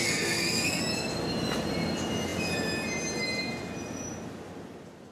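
Commuter train running along the platform, its wheels squealing in several thin high tones over a steady rumble. The sound fades away over the last second or so.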